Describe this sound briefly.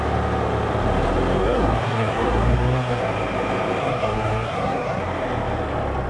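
2002 EZ-GO TXT golf cart's single-cylinder four-stroke gas engine running steadily, just after its intake valves were adjusted; it runs noticeably stronger.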